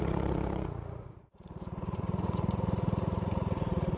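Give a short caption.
Predator 212cc single-cylinder engine on a Doodle Bug mini bike, fitted with an aftermarket header and muffler, running under load while riding. It holds a steady note for long stretches.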